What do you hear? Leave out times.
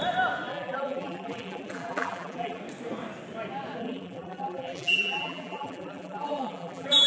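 Indistinct voices and calls echoing in a large gym, with occasional thuds of wrestlers hitting the mat and a few short high-pitched squeaks.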